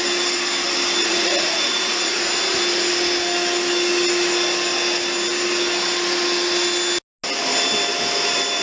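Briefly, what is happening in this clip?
Small handheld vacuum cleaner running steadily with a constant whine as it is moved over a rug.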